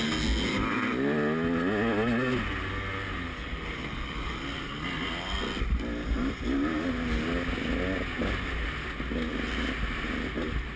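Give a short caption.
KTM 200 XC-W single-cylinder two-stroke dirt bike engine revving up and down under race throttle.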